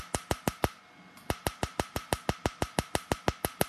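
Tattoo-removal laser handpiece firing rapid pulses onto tattooed skin: a steady train of sharp snapping clicks, about eight a second, with a brief pause about a second in.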